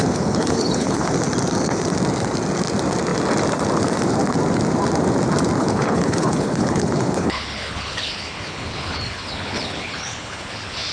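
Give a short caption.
Outdoor ambience.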